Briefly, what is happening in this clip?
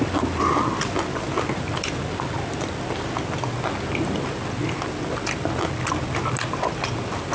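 Two people chewing fuchka, crisp hollow puri shells each stuffed with a whole green chili, with scattered sharp crunches over soft steady chewing.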